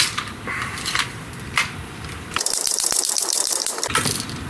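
Barra 1866 multi-pump air rifle being pumped with its lever: a few separate clicks, then a rapid, even run of clicks about halfway through that lasts well over a second.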